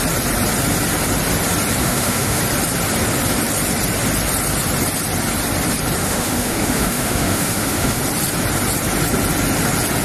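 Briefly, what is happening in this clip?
Brush-roller vegetable washing machine running, its spray nozzles showering water over sweet potatoes on the turning brushes: a steady, even rush of spraying water and machine noise.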